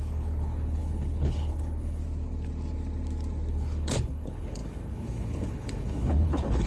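Jeep XJ engine running with a steady low hum. A sharp knock comes about halfway through, and a few heavy thumps follow near the end.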